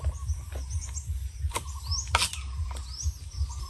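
Kitchen knife cutting green chillies on a round wooden chopping board: a few sharp knocks of the blade on the wood, the strongest about two and a half seconds in. Small birds chirp repeatedly in the background over a low rumble.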